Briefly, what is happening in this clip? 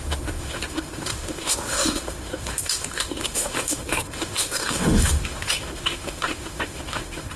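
A person eating close to the microphone, chewing and biting into meat, with many small clicks running throughout.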